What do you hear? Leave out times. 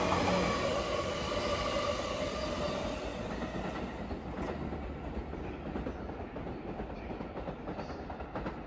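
JR East E231 series electric train pulling out and accelerating past, its traction motors whining in a tone that climbs steadily in pitch while the wheels clatter over the rail joints.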